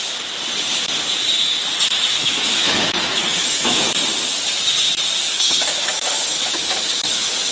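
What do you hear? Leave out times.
Steady hissing noise of an automatic edible oil bottling and carton-packing line, with occasional brief knocks and clatter from the machinery.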